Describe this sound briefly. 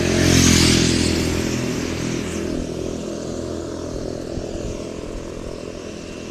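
Street traffic: cars and motorcycles passing one after another, each engine swelling and fading, over a steady hum of running engines.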